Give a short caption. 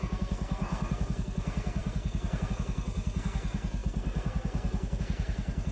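Suzuki DR650's single-cylinder four-stroke engine running at low revs.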